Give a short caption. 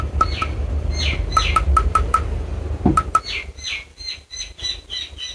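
A small bird chirping: quick runs of sharp clicking notes mixed with short falling whistles, in a few bursts.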